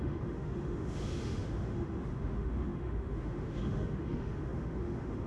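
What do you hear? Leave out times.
Steady low rumble of city traffic.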